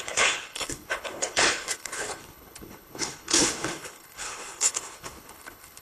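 Plastic latches on a molded foam carry case snapping open with sharp clicks about a half and one and a half seconds in, then the foam lid lifting with further clicks and a rubbing, squeaky scrape of foam on foam.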